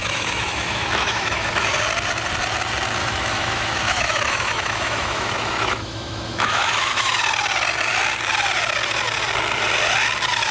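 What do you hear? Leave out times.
Twin electric motors and drivetrain of an Arrma Felony RC car revved up and down in repeated bursts, a whine rising and falling in pitch.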